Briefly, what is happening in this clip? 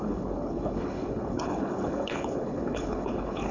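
Close-up mouth sounds of a man drinking and eating: sips from a glass, chewing and swallowing.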